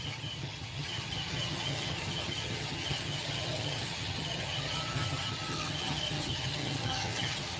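A little water heating in an aluminium wok over a gas burner: a steady hiss and low burner rumble, with faint sizzling from the small bubbles. Short high chirps repeat faintly in the background.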